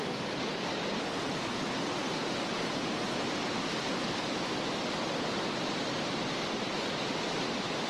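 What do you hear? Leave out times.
Steady rushing of whitewater rapids, an even, unbroken noise of fast water pouring over rocks.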